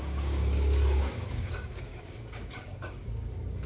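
A low rumble, loudest for about the first second, with scattered light clinks of dishes and cutlery on the table.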